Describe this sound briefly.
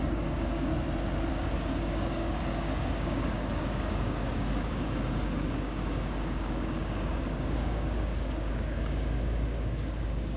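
Thaco Forland FC950 4WD truck's diesel engine running hard as the log-laden truck climbs a dirt track: a loud, steady drone.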